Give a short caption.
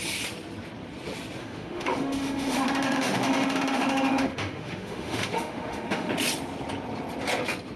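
Electric rebar bending machine running through two bending cycles.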